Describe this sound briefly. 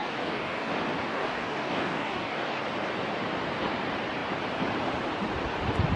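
Steady rushing wind on an open mountainside.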